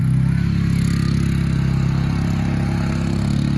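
ATV engine running steadily at low speed as the four-wheeler drives along, with a little rattle.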